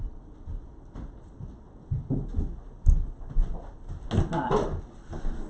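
Household knocks and bumps of someone moving about and coming up to the table. They are sparse at first, then busier and louder over the last two seconds.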